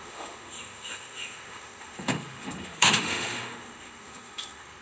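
Pickup truck's tailgate being swung up and slammed shut: a clank about two seconds in, then a louder metal bang about three seconds in that rings briefly.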